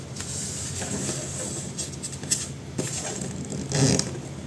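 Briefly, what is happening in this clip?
A sheet of paper being folded by hand: irregular rustling and crinkling as fingers crease it and slide it over the table, with a few louder rustles.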